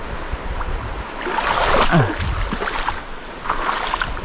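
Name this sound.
rapids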